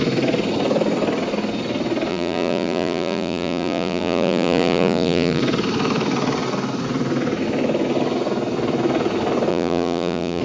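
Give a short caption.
Helicopter rotor and engine running continuously, rendered as virtual 3D sound that moves around and over the listener's head. It swells loudest.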